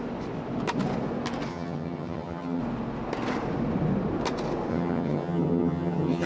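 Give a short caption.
Tennis ball being struck by racquets in a groundstroke rally inside an inflated tennis dome.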